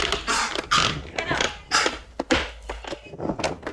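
Hard plastic panels of a folding storage box clicking, knocking and scraping as the back panel is fitted into place, in a string of short irregular clicks and rubs.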